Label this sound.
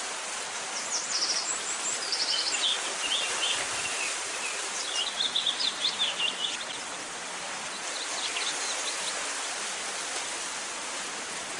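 bird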